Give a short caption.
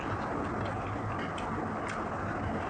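Fingers mixing rice with mutton curry on a plate.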